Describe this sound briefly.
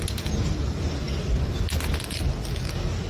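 A small thread spool on a string tapping and clicking against stone paving, in a few scattered clusters of light clicks, over a steady low background rumble.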